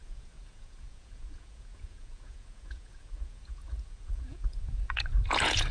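Pool water sloshing and gurgling around a camera held underwater, heard muffled with a low rumble, then a loud splash about five and a half seconds in.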